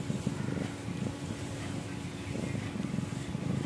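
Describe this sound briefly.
Domestic cat purring softly, a low steady rumble that swells and eases in slow waves.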